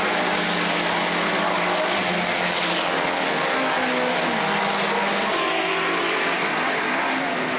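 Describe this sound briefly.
Racing touring cars' engines running hard as a stream of cars laps past, the pitch stepping up and down with gear changes and falling away as each car goes by.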